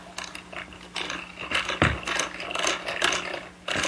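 Irregular clicking and rattling of the 3D-printed PLA hobby lathe's plastic mechanism as it is worked by hand.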